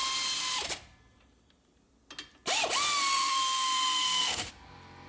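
Air ratchet running down the brake caliper bracket bolts in two bursts, the first ending about a second in and the second lasting about two seconds. Each is a steady high whine over a loud hiss, the pitch dipping slightly as the bolt snugs up.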